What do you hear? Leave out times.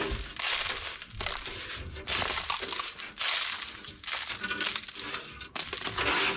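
Bristle brush scrubbing dust off the sheet metal and parts of a Lennox gas furnace, in quick, irregular scratching strokes with small clinks and knocks.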